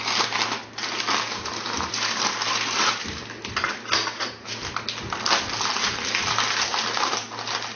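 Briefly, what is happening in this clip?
Kitchen containers, lids and utensils clattering and knocking as they are handled and set in place, with a low steady hum underneath.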